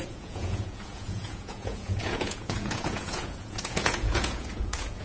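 Sheets of newspaper rustling and crinkling as they are handled and spread out flat, in several uneven rustles.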